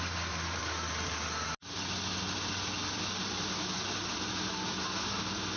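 Tractor-driven wheat thresher running steadily: a continuous loud engine drone with a low hum and the noisy whirr of the threshing drum. The sound cuts out for an instant a little under two seconds in, then carries on unchanged.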